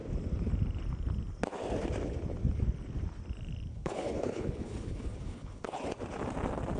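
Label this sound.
fireworks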